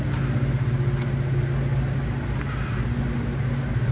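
A steady low machine hum, with a few faint clicks from a wrench being worked on an engine fitting.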